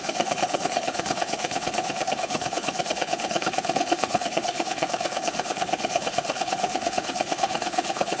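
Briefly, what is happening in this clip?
PM Research Model 2A model steam engine running fast and steady, with a rapid, even chuffing and clatter from its cylinder.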